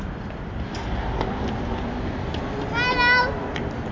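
A young child's short, high-pitched squeal about three seconds in, lasting about half a second, over a steady low rumble of street traffic, with faint voices talking before it.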